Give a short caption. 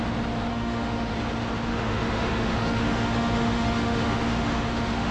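New Holland combine harvester running under load while picking up windrowed barley, giving a steady engine and machinery drone.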